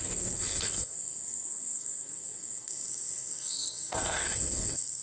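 Steady high-pitched chirring of insects, dropping in level and coming back at several abrupt cuts. A short burst of broader rustling noise comes about four seconds in.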